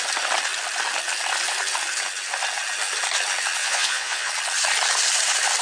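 Mountain bike tyres rolling fast over a dry, leaf-covered forest dirt trail: a steady crackling hiss thick with small clicks and rattles, a little louder near the end.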